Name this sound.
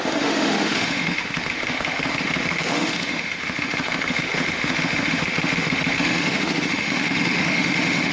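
motorcycle engine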